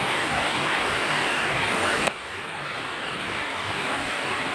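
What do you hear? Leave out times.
Steady rain, an even hiss.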